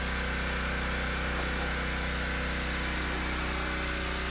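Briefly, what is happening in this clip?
Gas-engine pressure washer running steadily under load, with the hiss of the water jet on the deck boards.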